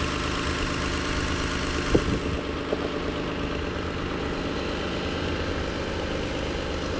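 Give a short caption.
The 3.5-litre 2GR-FKS V6 of a 2018 Toyota Sienna idling steadily.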